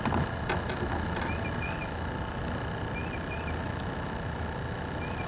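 Steady low background hum with a couple of light clicks in the first second and faint short chirps every couple of seconds.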